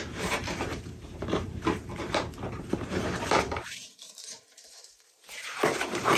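Cardboard box being worked loose and pulled out from inside a PC case: scattered light knocks and rubbing, a short dead-silent gap about halfway, then louder scraping and rustling of cardboard near the end.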